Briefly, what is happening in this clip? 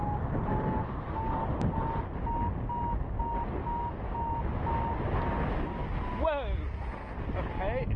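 Heavy wind buffeting on the microphone of a paraglider in flight.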